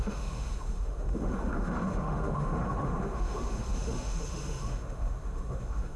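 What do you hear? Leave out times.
Underwater sound through a camera's housing: a steady low rumble with gurgling and bubbling water, broken by a few irregular stretches of high hiss.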